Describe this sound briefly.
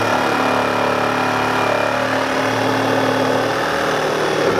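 Handheld power drill running under load.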